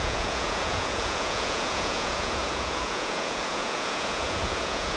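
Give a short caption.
Small ocean waves breaking and washing up a sand beach.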